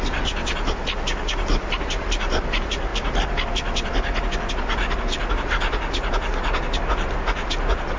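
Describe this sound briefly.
A man's wordless sound-poetry vocalising.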